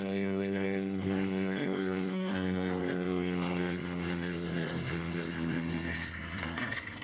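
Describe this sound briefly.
Lake Buccaneer amphibious plane's piston engine and propeller droning as it flies past, its pitch sliding slowly down.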